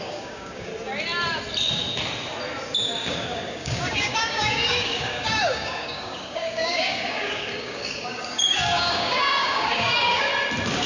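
A basketball being dribbled on a hardwood gym floor, with players' and spectators' voices echoing around a large gymnasium. It gets louder about eight and a half seconds in.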